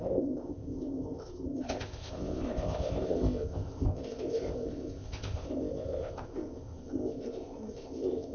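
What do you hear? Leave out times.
A loft full of Alföldi-Körösi tumbler pigeons cooing continuously in many overlapping voices.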